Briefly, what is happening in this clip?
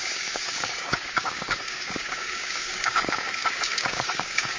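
Mountain bike rolling along a concrete path: a steady hiss of tyre and air noise with frequent rattles and knocks as the bike goes over bumps.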